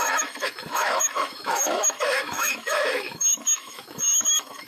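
An early GAF Talking View-Master playing a Popeye reel's voice track from its built-in miniature record: a garbled, distorted voice with no bass and a thin high tone coming and going. This is the abysmal sound quality of the first, non-amplified model.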